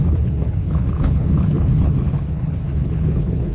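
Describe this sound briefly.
Steady low rumble of a car driving on a dirt road, heard from inside the cabin: engine and tyre noise.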